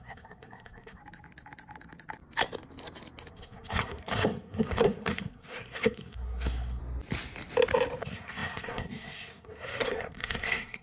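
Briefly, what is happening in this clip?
Hands handling small plastic toiletry items: clicks and taps of plastic bottle caps and cases, and crinkling and rustling of clear plastic pouches, in a string of short sharp sounds with brief pauses.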